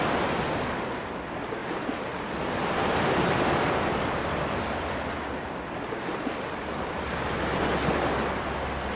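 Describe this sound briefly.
Small waves washing onto a sandy shore.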